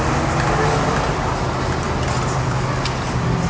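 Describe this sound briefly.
Steady rumble of skateboard wheels rolling over wet pavement mixed with street traffic, with a few faint clicks and some distant voices.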